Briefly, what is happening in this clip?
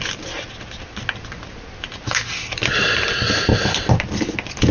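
A sheet of paper being flipped over and folded flat against a wooden tabletop.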